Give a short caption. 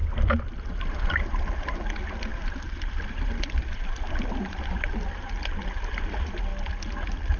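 Underwater sound of a shallow coral reef: a steady low water rumble with many scattered sharp clicks.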